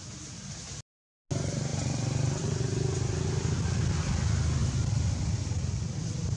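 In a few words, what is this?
vehicle engine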